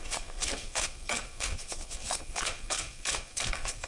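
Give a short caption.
A deck of tarot cards being shuffled by hand.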